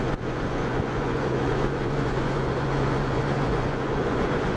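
Touring motorcycle running steadily at road speed, its engine a constant low hum under wind and tyre noise, heard from the rider's seat.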